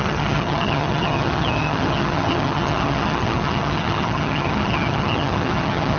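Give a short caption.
Steady hum of road traffic.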